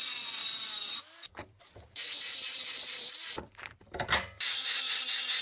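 Small handheld rotary grinder running in three bursts with a high whine, grinding dimples into the inside of a bored hole in a metal plate so resin cast in it will grip.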